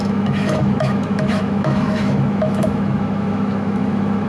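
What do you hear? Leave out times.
A cooking utensil scraping and tapping against a frying pan in scattered bursts as leftover meat sauce is scooped out of it, with a steady low hum underneath.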